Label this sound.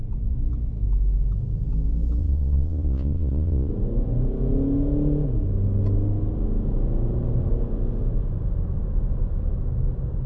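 car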